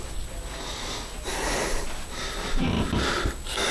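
A person breathing and sniffing close to the microphone: a noisy stretch about one and a half seconds in and another near the three-second mark.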